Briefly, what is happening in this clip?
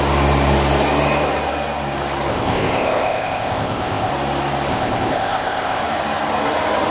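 Dyson upright vacuum cleaner running, its cleaner head pushed back and forth over carpet.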